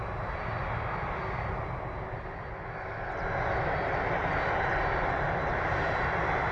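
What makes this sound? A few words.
jet engine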